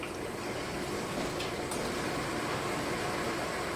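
Bottle-sanitizer station spraying rinse inside an inverted 5-gallon water jug: a steady rushing hiss, with two light clicks between one and two seconds in.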